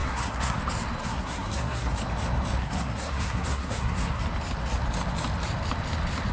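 Plastic trigger spray bottle pumped rapidly, about four short squirts a second, misting a headlight lens; the faint squirting stops shortly before the end.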